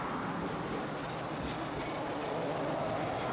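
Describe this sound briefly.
Streetcar passing close by, its wheels rumbling on the rails.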